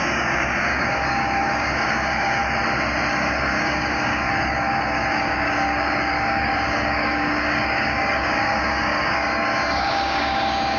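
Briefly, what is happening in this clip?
Two farm tractors' diesel engines running hard together under heavy load as they drag a large sugarcane load through a soft field. The noise is loud, steady and continuous.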